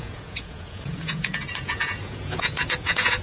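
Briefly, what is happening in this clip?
Hammer tapping a steel spline sleeve into a backhoe sprocket hub as a push fit, the part oiled to slide in.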